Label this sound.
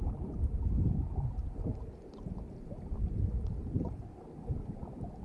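underwater water noise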